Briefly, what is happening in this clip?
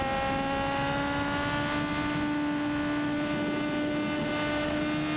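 Yamaha YZF-R1's 1000cc inline-four running at high revs at highway speed, with wind noise.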